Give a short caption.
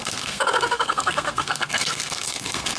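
Crackly crinkling of thin plastic snack wrappers, handled close to a small clip-on microphone, with brief vocal sounds in between.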